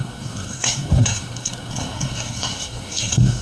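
Small miniature toy pieces being handled and fitted together: scattered light clicks and taps, with a couple of soft knocks against the table.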